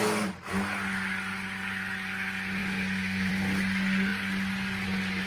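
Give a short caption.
Electric immersion blender switched on in a bowl of cold process soap batter, blending the oils and lye solution toward trace.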